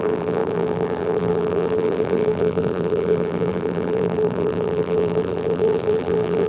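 Airbus A340-600's Rolls-Royce Trent 500 jet engines running at low taxi power: a steady rushing noise with a constant mid-pitched whine and a lower hum, unchanging throughout.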